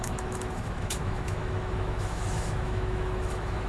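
Steady low mechanical drone with a constant hum, and a few light clicks in the first second.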